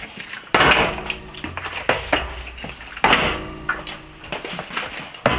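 A half-full plastic bottle flipped and landing with a loud knock on a glass tabletop, twice, about two and a half seconds apart, with smaller clinks of a fork on a plate in between.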